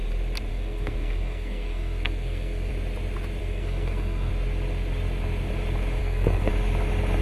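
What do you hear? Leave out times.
Jeep Compass Trailhawk SUV running low and steady as it crawls along a dirt track, slowly growing louder, with a few faint clicks from the tyres.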